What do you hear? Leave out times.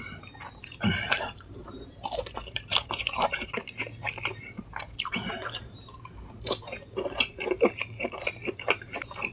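Close-up eating sounds: a mouth chewing and slurping instant noodles, with many small wet clicks throughout and breathy slurps as noodles are sucked in.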